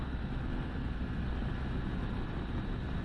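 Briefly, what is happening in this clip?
BMW motorcycle riding at steady speed, heard from a camera on the bike: a constant engine drone under wind rush on the microphone.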